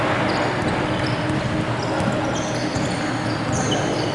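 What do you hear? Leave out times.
Sneakers squeaking again and again on a hardwood basketball court, in short high squeals, with a basketball being dribbled over the steady noise of the gym.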